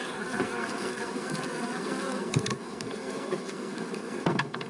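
Honeybees (Carpathian Bukovinka strain) buzzing from an open hive, a wavering, many-voiced drone. Two sharp knocks, about two seconds apart, stand out over it.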